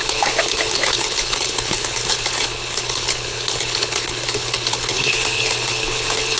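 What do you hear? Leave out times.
Playback noise of a worn old film print: dense, irregular clicking and crackle over a steady low hum, with a faint higher whine that comes and goes.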